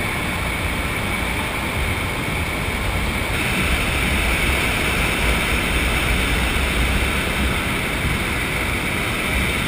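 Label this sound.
ocean surf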